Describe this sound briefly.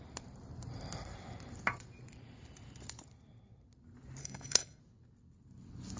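Footsteps of leather Sperry Top-Sider boat shoes on grass and gravel: soft scuffs and crunches, with a few sharper clicks.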